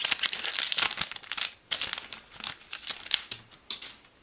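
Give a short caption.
Foil wrapper of a Yu-Gi-Oh booster pack crinkling as it is torn open and the cards are pulled out.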